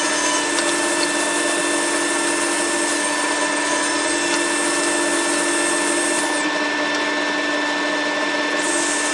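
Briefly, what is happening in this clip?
SawStop cabinet table saw running steadily while hickory and walnut boards are ripped through the blade.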